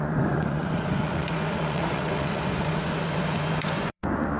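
Steady engine drone with a low hum over outdoor street noise. A sharp click comes near the end, just before the sound briefly drops out.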